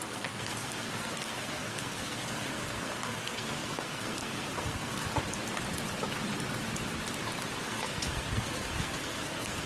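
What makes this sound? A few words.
rain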